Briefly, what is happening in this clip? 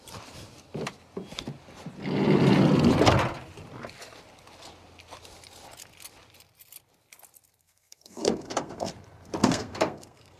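Keys jingling and small clicks.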